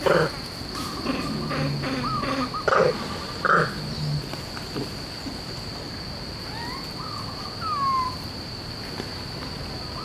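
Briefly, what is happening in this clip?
Outdoor tropical ambience: a steady high-pitched insect drone, with short bird chirps and several louder, sharp calls breaking in.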